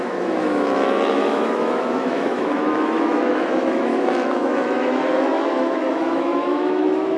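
Racing superbike engines at high revs, several engine notes overlapping, their pitch climbing as the bikes accelerate through the gears.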